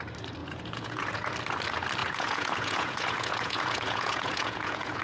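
Audience applause, a dense patter of many hands clapping, beginning about a second in and tapering off near the end.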